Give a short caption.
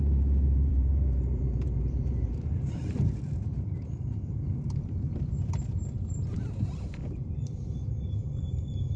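A car's engine and tyres running at road speed, heard from inside the cabin as a steady low rumble with a faint engine hum and scattered small clicks.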